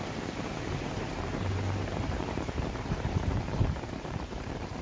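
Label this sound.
rain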